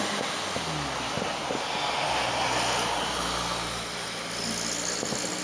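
Road traffic from a city street: a steady engine hum with a vehicle swelling past, and scattered short pops from distant fireworks bursting.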